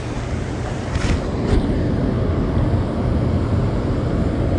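Steady rush of wind buffeting the microphone, with a low rumble underneath and two faint clicks about one and a half seconds in.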